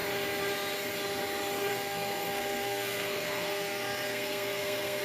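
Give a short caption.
CNC router spindle running steadily with a 2 mm ball-nose bit taking a slow finishing pass in a wooden board, together with a vacuum hose sucking up the chips. Steady hum with a few held tones.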